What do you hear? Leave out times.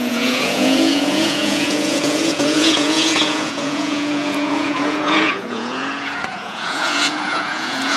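Drift cars sliding through a corner in tandem: engines revving hard, their notes climbing and falling again and again as the throttle is worked, over the steady squeal of spinning tyres.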